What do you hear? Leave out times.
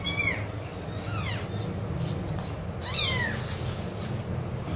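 Kitten mewing: four short, high-pitched mews, each falling in pitch, over a low steady hum.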